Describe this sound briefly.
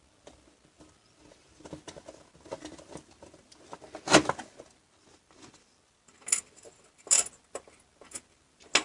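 Hard plastic case of a 14.4 V cordless drill battery pack being handled and turned over on a workbench: irregular clicks, scrapes and knocks.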